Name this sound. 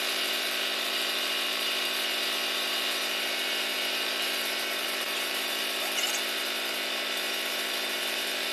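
air compressor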